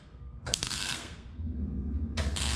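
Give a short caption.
Short bursts of MIG welding alternating with an angle grinder grinding down welds on steel roof bows. The sound is cut together in quick pieces that start and stop abruptly.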